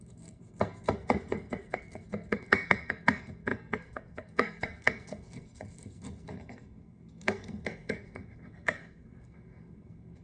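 Large kitchen knife sawing through the crisp baked kadayif (shredded pastry) crust of a kunefe: a run of quick crunching strokes, about three or four a second, starting about half a second in, then after a short pause a shorter run about seven and a half seconds in.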